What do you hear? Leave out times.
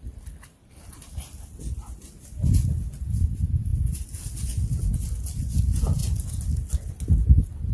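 Footsteps over stone slabs and dry leaves.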